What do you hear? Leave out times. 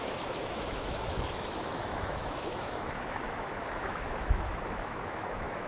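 A small alpine stream running over rocks, a steady rush of flowing water.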